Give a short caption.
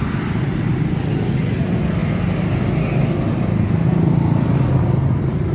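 Steady road traffic.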